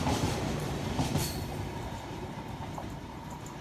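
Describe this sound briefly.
Express train's passenger coaches rolling past at speed, their wheels clattering over rail joints in repeated knocks.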